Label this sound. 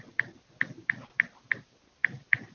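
clicking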